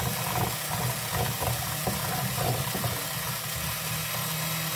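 Electric hand mixer running steadily, its beaters whipping cream cheese and mayonnaise in a glass bowl, with a few clicks between about one and three seconds in.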